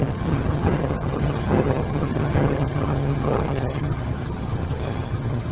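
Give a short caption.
Continuous rush of wind and rattling in the cockpit of the Aerocycle 3 human-powered aircraft.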